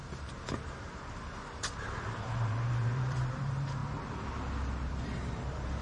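A passing motor vehicle's low engine hum that swells about two seconds in and drops lower in pitch about halfway through. Two sharp knocks come before it, about a half and one and a half seconds in, from burpees on the asphalt.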